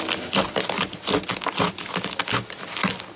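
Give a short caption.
Fluffy slime being squished, pressed and pulled by hand, giving a quick run of crackling, crinkling clicks.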